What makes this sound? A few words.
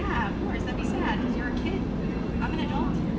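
rumble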